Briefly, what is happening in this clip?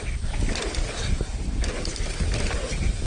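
Mountain bike descending a dirt trail at speed: low rumble of tyres and wind buffeting the camera microphone, with frequent short rattles and knocks from the bike over bumps.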